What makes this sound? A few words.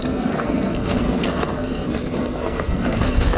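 mountain bike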